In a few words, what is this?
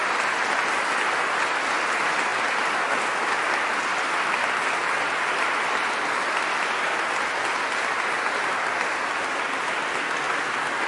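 applause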